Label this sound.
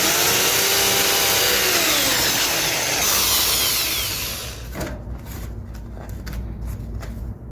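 power tool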